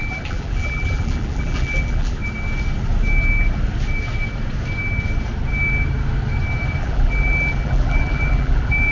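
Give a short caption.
A truck's reversing alarm beeping steadily in one high tone at an even rate, over the low rumble of its engine.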